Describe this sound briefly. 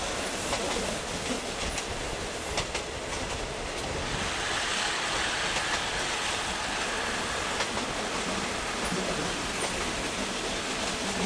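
Passenger train running, heard from aboard a carriage: a steady rolling rumble with wheels clacking over the rail joints.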